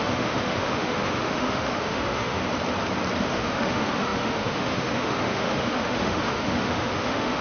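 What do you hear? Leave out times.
Rain falling steadily, an even hiss without breaks or changes.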